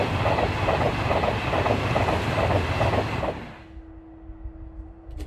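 A train passing close by, loud, with a rhythmic clatter of its wheels at about three beats a second. It cuts off suddenly about three and a half seconds in, leaving a faint steady hum and a few light clicks.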